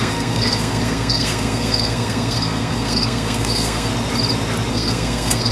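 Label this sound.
cricket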